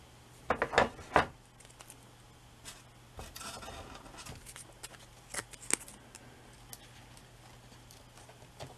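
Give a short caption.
Hands handling and fitting strips of corrugated cardboard: scattered rustles, scrapes and small clicks, with a few louder clusters of knocks, over a steady low hum.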